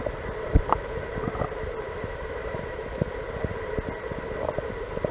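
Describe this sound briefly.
A faint steady hiss.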